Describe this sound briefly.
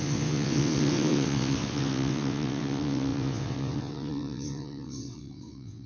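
City road traffic.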